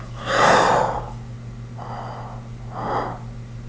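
A man's sharp, breathy gasps through hands held over his mouth, three in all: the loudest about half a second in, two shorter ones near the middle and end. A steady low hum runs underneath.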